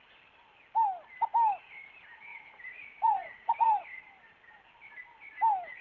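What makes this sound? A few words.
dove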